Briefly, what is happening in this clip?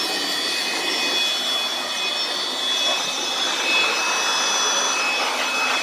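Handheld electric blower running steadily, blowing air into a window air conditioner's chassis: a rush of air with a high motor whine.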